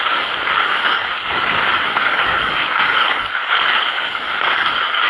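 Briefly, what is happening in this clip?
Skis hissing and scraping over groomed snow on a fast downhill run, the sound swelling and easing in waves.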